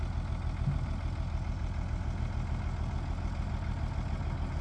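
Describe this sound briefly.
Ford truck engine idling steadily while it drives the hydraulic hoist that raises the dump box.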